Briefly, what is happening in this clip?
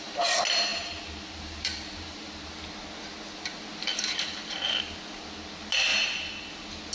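A metal spoon knocking and clinking against a large metal pot, a string of sharp, scattered clinks.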